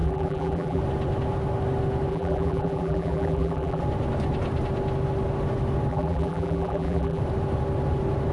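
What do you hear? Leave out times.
Inside a semi-truck cab at road speed: the diesel engine's steady drone and road noise, with a constant hum over it. A few faint single ticks are heard now and then.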